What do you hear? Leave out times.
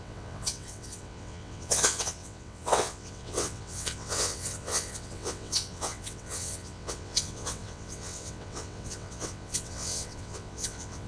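Close-miked eating: a person chewing and biting food.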